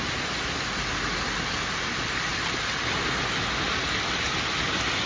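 Steady, even hiss of water running in a shallow muddy channel.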